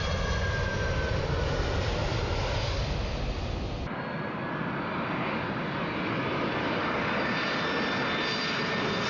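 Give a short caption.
Jet airliner's turbofan engines passing low overhead.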